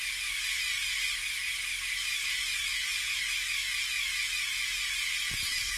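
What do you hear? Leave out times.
LEGO Technic motor-driven pneumatic air compressor running, a steady rattling whir as it pumps air into a toy bagpipe's bag.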